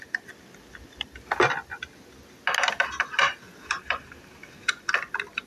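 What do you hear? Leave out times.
Small plastic toy-train parts and tiny metal screws being handled on a tabletop: scattered clicks, taps and short rattles.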